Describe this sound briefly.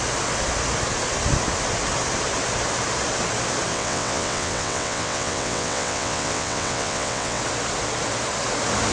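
Floodwater of a swollen river rushing past in a steady, even roar of water.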